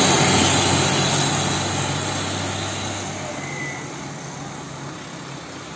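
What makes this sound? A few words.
truck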